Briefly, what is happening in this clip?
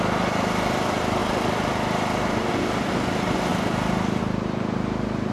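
An engine running steadily.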